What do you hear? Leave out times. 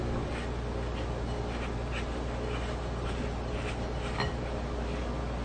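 Spatula scraping and folding stiff, floury cookie dough in a glass mixing bowl: a run of short, soft scrapes.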